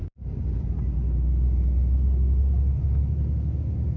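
Steady low rumble of a bus's engine and road noise heard from inside the cabin, with a brief dropout to silence just after the start.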